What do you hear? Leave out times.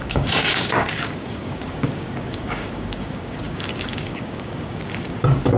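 Scattered handling noises of hand craft work.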